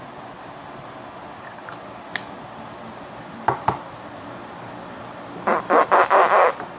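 Lips smacking close to the microphone: a single smack, then two more a little later, and near the end a quick run of about six loud kissing smacks in about a second.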